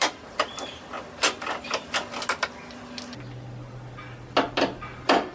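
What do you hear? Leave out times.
Scattered sharp metallic clicks and knocks from a socket wrench and extension being handled and fitted onto a 10 mm bolt of the air filter box.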